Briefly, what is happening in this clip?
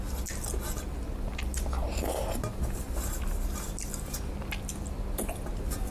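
Close-up eating sounds: a person chewing and smacking rice mixed with curd, sucking food off her fingers, with many short wet clicks and smacks, and fingers scraping a steel plate.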